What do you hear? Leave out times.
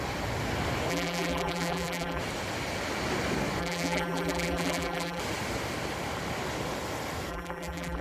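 Small ocean waves breaking and washing up a sandy beach.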